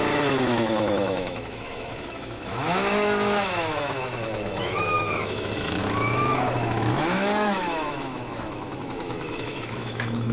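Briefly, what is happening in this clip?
A two-stroke gasoline chainsaw being revved up and down several times, its pitch rising and falling with each rev.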